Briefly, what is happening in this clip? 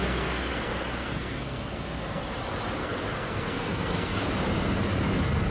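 Airbus A320's twin jet engines running as the airliner touches down and rolls out along the runway.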